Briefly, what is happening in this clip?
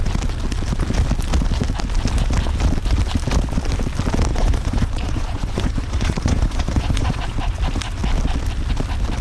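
Pet stroller's small wheels rolling over a paved path: a dense, steady rattle of small clicks over a constant low rumble.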